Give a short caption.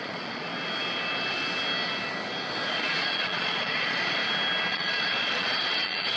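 Boeing 727's three Pratt & Whitney JT8D turbofans whining and roaring as the jet taxis, growing louder as it approaches.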